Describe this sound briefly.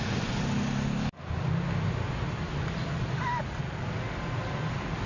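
City road traffic.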